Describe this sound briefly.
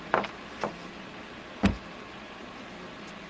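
Steady road noise inside a moving car's cabin.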